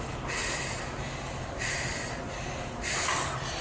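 A woman breathing hard through the mouth from exertion between barbell power snatches, three breaths about a second and a half apart.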